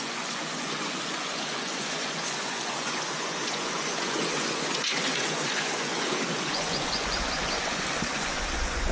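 Floodwater rushing steadily through sluice gates. There is one sharp click about four and a half seconds in, and a low rumble builds near the end.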